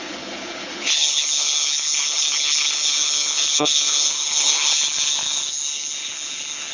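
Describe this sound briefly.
AC TIG welding arc on thick aluminum from a Primeweld 225 welder.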